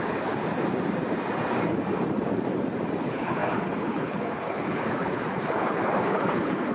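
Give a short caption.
Strong wind buffeting the microphone over the steady noise of heavy surf breaking.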